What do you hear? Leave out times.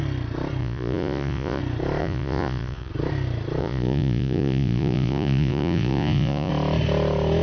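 Motorcycle engine running under load and revving up and down while riding a rough dirt track, with rattling and clatter over the bumps.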